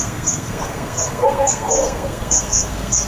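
Insects chirping, short high-pitched chirps often in pairs, about three a second.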